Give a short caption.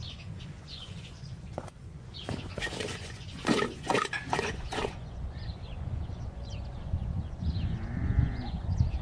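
Village outdoor ambience.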